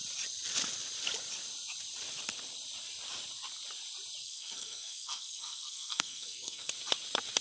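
A large knife cutting and shaving a fresh bamboo shoot, heard as scattered sharp clicks that come thicker and louder near the end, over a steady high-pitched insect chorus.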